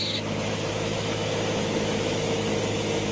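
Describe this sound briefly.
Light aircraft's piston engine and two-blade propeller heard from inside the cockpit, running steadily on the approach to a water landing.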